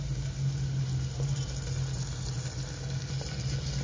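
Sliced onions frying in hot oil in a pressure cooker on high flame, a steady sizzle, as ginger-garlic paste is spooned in with a couple of faint knocks of the spatula. A steady low hum runs underneath.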